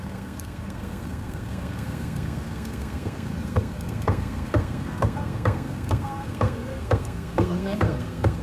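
Meat sizzling on a charcoal grill, a steady crackling hiss. About halfway in, sharp knocks begin and repeat at about two a second.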